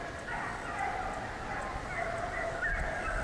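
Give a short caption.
A pack of deer-running hounds baying on a chase, many overlapping cries carrying on without a break, with low rumble on the microphone.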